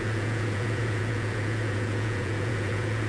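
Diamond DA40's engine and propeller running steadily in flight, heard from the cockpit as a constant low drone with an even hiss of airflow over it.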